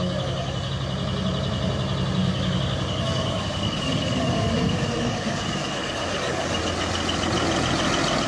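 Diesel engine of a decorated dekotora truck running as it drives slowly past at low speed. A high, rapidly pulsing beep grows louder from about three and a half seconds in.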